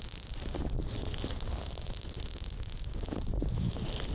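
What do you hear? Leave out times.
Fingertips rubbing and scratching the fluffy faux-fur cover on a binaural microphone's ear, heard right at the mic as a crackling rustle.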